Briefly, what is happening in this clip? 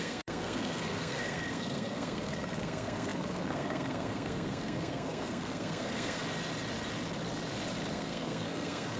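Mil Mi-24/Mi-35 "Hind" attack helicopter running on the ground with its rotors turning: a loud, steady turbine and rotor noise with a constant low hum.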